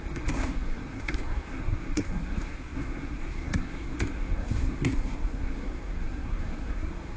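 Keystrokes on a computer keyboard as a number is typed in: single faint clicks, slow and irregular, about half a second to a second apart.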